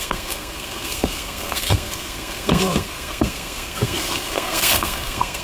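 Scattered knocks and footsteps on a wooden deck and the creak of a folding camp chair as someone sits down, the loudest a knock with a short squeak about halfway through; small clicks and rustles of a foil food packet being handled.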